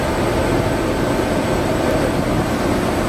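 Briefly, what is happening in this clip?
Steady rush of wind and sea beside a ship under way, with wind buffeting the microphone.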